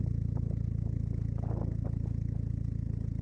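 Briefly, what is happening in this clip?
Plymouth Laser AWD turbo's turbocharged 4G63 four-cylinder revving as the car is drifted.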